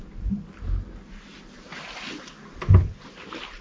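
A few faint knocks and bumps of people and gear shifting in a small boat, with a soft rustle about two seconds in.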